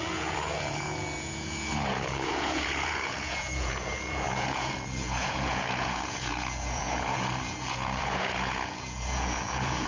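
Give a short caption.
Align T-Rex 600 electric RC helicopter in aerobatic flight: a steady high motor whine, with the rotor blades whooshing in pulses that rise and fall as it manoeuvres.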